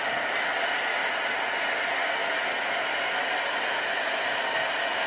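Pencil heat gun blowing hot air steadily, a constant rush of air with a faint whine, as it shrinks heat-shrink tubing over an XLR connector.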